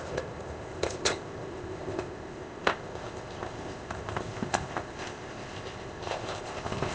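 Thin bent metal frame rods clicking and clinking as they are handled against the fabric enclosure, a scattering of sharp ticks with the sharpest about a second in, over a steady low hum.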